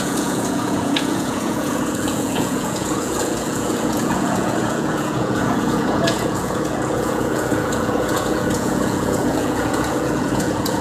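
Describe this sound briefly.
A purse seiner's engine and hydraulic deck machinery running steadily with an even hum, with a few faint clicks.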